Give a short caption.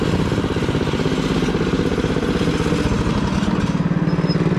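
Small single-cylinder minibike engine running.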